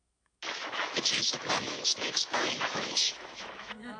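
A degraded, noise-like playback of the spoken sentence 'The juice of lemons makes fine punch', used as a speech-perception demonstration. It starts just over half a second in, lasts about three seconds and is harsh and crackly, its words hard to make out unless the listener already knows the sentence.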